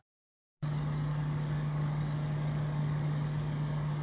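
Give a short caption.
Roadside spectators cheering and calling out as a time-trial rider goes by.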